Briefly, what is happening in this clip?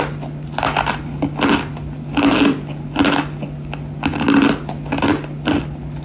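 Close-up crunching and chewing of thin, crispy pieces of frozen ice dusted with powdery matcha.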